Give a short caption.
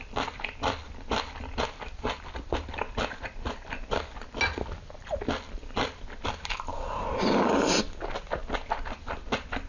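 A person eating ramen noodles in seaweed soup close to the microphone.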